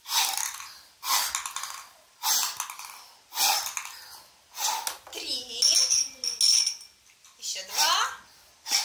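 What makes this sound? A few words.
blowing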